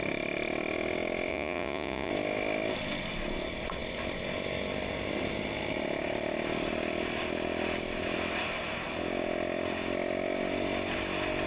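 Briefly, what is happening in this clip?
Honda Dax moped's four-stroke single-cylinder engine running under way.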